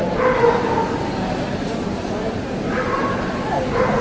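A dog whining in long, drawn-out cries that slide down in pitch, twice, once at the start and again near the end, over the murmur of voices in a large hall.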